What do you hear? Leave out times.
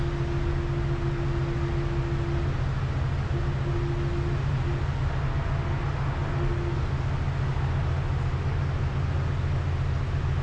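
Interior of a bus cruising on a wet highway: steady engine drone and road noise.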